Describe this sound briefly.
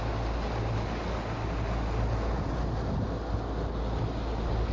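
Yamaha 115 outboard motor driving a small boat at speed: a steady engine drone under wind buffeting the microphone and the rush of water from the wake.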